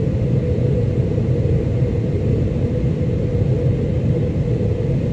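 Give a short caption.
Boeing 777-300ER cabin noise in flight beside the wing: the GE90-115B turbofans' steady deep rumble and rushing airflow, with a faint steady high whine over it.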